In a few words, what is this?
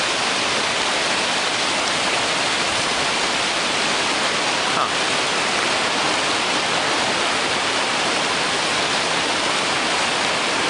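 river rapids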